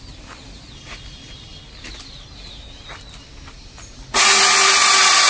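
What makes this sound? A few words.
chainsaw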